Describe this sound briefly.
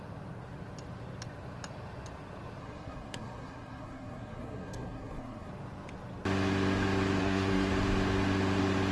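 Paddlewheel aerators running on a shrimp pond: the steady hum of their motors over the churning splash of the paddles in the water.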